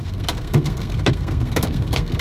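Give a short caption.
Heavy summer rainstorm: rain falling hard, with many separate drops striking close by as sharp irregular ticks over a steady low rumble.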